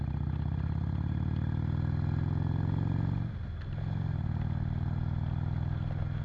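Cruiser motorcycle engine pulling under acceleration as heard from the saddle, its pitch rising for about three and a half seconds. It then drops sharply at a gear change and pulls on steadily in the next gear.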